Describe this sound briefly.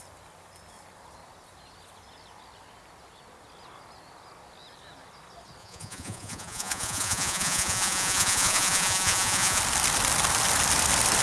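A huge flock of homing pigeons bursting out of a transport truck's crates all at once.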